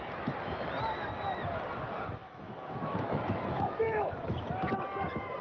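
Arena crowd noise during live basketball play, with sneakers squeaking on the hardwood court and a basketball bouncing, in short sharp sounds scattered throughout.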